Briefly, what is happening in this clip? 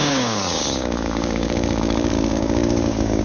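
Two-stroke engine of an ECHO PAS2620 power head driving an articulating hedge trimmer, at full throttle while cutting.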